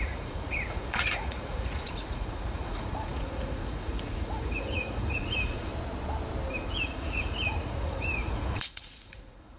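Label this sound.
air rifle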